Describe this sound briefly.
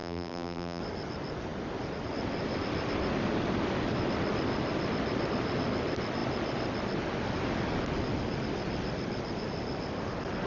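Surf washing onto the beach.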